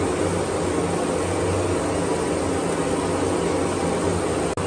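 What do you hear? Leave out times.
Water spraying steadily from a handheld shower head: an even, unbroken rush of running water.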